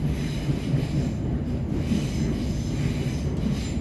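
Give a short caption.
Electric suburban train running, heard from inside the carriage.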